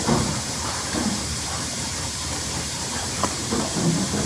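Steady hiss, with a few faint soft taps and a small click about three and a half seconds in.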